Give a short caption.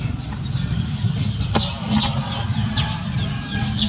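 Small birds chirping all through, with many quick, short high chirps over a steady low outdoor rumble.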